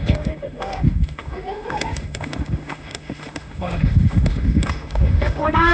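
Voices talking and calling, with footsteps of sandals on bare rock and low gusts of wind on the microphone.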